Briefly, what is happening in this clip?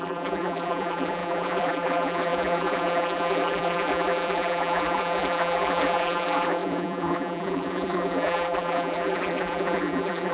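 Off-road motorcycle engines running under a loud rushing noise of wind on the microphone.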